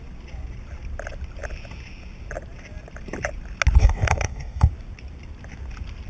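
Water lapping and splashing around a camera at the surface, with short ticks of droplets on it. A little past halfway comes a cluster of loud knocks and splashes, the loudest a single sharp knock about five seconds in.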